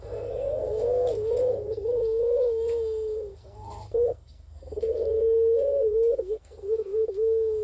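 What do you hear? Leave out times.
Caged ringneck (Barbary) dove cooing.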